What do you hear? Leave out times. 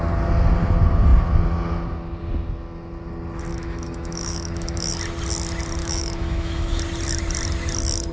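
A boat's motor running steadily under way.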